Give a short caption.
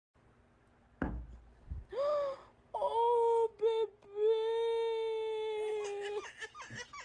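A low thump.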